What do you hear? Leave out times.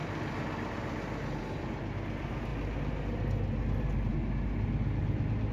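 Unimog truck's engine running steadily with road and cab noise, heard from inside the cab while driving.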